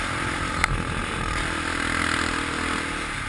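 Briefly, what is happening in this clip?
Quad bike engine running under load as it is ridden, its pitch rising and falling with the throttle.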